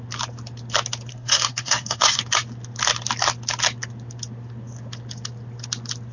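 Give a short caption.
Plastic 3x3 Rubik's cube being turned by hand, its layers clicking and clacking in quick runs of turns with short pauses between.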